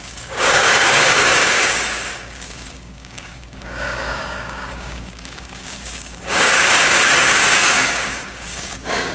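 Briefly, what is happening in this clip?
A man exhaling hard into the mouth of a large clear plastic bag to inflate it.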